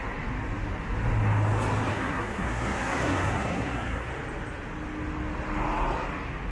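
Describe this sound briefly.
Road traffic running steadily, with several cars passing close by, each swelling up and fading away.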